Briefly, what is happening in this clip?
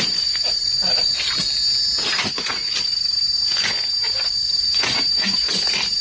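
A dodos, a chisel-bladed pruning pole, chopping into oil palm frond bases.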